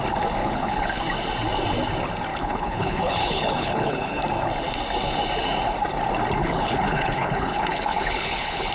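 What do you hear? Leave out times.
Underwater sound of a scuba diver's regulator breathing.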